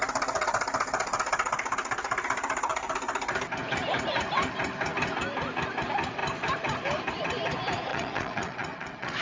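Tractor engine running with a steady, fast knocking beat. About three and a half seconds in it switches abruptly to a different engine sound with a fuller, deeper beat.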